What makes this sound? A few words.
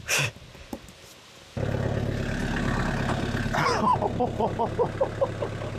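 loader engine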